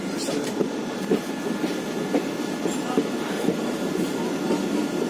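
Train running along the track, heard from on board: a steady rumble of wheels and carriage with irregular clicks and clacks from the rails.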